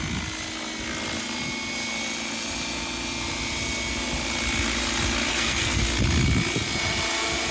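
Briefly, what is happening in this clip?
Radio-controlled scale MD 500 helicopter on an Align T-Rex 600 frame flying, with the steady whine of its drivetrain and the chop of its rotor.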